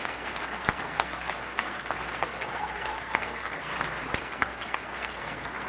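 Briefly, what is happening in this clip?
Audience applauding steadily at the close of the ceremony.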